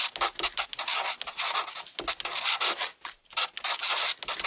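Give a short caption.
Sketching.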